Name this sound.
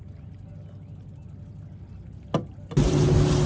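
motorboat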